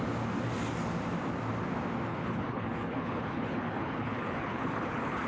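Steady traffic noise inside a road tunnel: a loud, even rush with a low engine hum beneath it.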